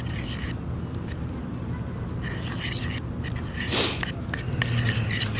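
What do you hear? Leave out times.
A metal spoon stirring and scraping a thick miso-butter paste around a small stainless steel saucepan, in soft scratchy strokes.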